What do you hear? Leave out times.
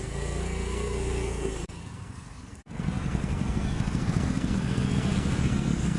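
Small motor-scooter engine running at a steady idle.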